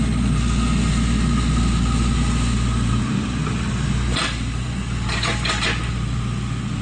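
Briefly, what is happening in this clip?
SANY mini excavator's diesel engine running steadily as the machine works, with a few sharp knocks.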